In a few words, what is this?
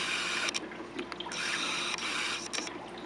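aquarium water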